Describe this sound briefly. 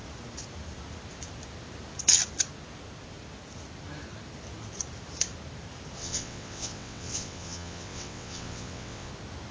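Close handling noises of a small paper tube being rolled and worked on a thin metal rod: scattered small paper crinkles and clicks.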